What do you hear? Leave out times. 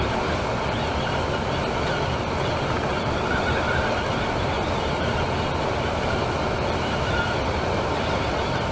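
Steady running noise of a Temsa Maraton coach cruising on a motorway: engine drone mixed with tyre and road noise, even in level.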